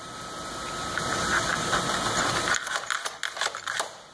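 A steady machine noise that slowly grows louder, then stops about three seconds in, followed by a quick run of sharp metal clicks and clinks as a steel conveyor-chain link and dog bone are twisted and seated onto a conveyor roller.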